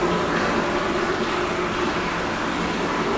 Abbaye de Clairefontaine, Arlon, België - Clairefontaine Crypt
Sound of the source Saint Bernard as heard from the crypt of the abbaye de Clairefontaine.
Arlon, Belgium